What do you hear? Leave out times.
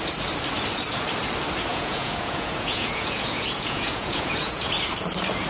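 Small birds chirping in short clusters of quick calls over a steady outdoor hiss.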